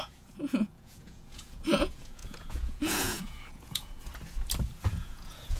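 A woman laughing in short, breathy bursts, with a few sharp taps or clicks about three and a half to four and a half seconds in.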